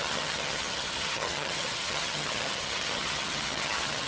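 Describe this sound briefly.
Steady rush of a tall waterfall falling onto rocks and into a pool.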